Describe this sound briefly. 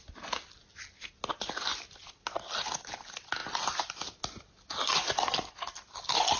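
Hands stretching, squeezing and kneading glossy slime: irregular bursts of sticky crackling and clicking, with short quiet pauses between.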